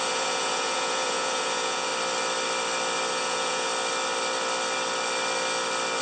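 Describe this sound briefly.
Two tandem-connected air compressors, a Brute 10-gallon portable unit and a larger one, running together at a steady motor-and-pump drone as they refill their linked tanks after the air draw was shut off.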